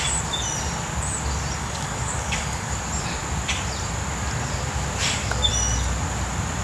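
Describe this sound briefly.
Outdoor ambience: a steady high insect trill with scattered short bird chirps over a low background rumble.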